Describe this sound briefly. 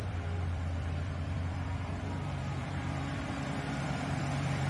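Heavy diesel engine of a large excavator running with a steady low drone.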